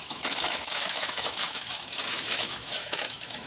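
Cardboard shoebox being handled: crinkling and rustling with a few sharp clicks, loudest about half a second in and fading toward the end.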